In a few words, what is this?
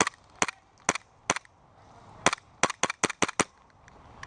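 airsoft gun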